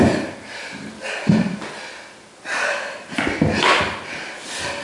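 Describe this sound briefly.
A man breathing hard and panting from exertion while doing repeated burpees, with several heavy thuds of his hands and feet hitting a hardwood floor.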